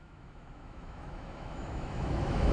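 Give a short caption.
RegioJet locomotive-hauled passenger train passing through the station at speed without stopping.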